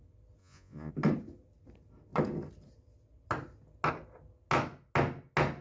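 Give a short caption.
Small metal drain hardware (bolt and wing-nut crossbar) knocking and clicking against a bathtub drain flange as it is fitted by hand.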